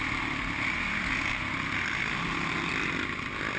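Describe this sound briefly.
Sport quad's engine being ridden hard, its pitch rising and falling with the throttle through the track's turns and straights, heard from a helmet-mounted camera.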